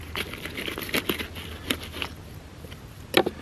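A fresh fish being scraped and cut on a plastic cutting board: a series of short scratchy, crunching strokes, then one louder sharp crunch about three seconds in.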